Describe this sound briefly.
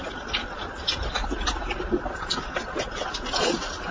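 Close-miked eating: a long stalk of stir-fried rapeseed greens slurped into the mouth.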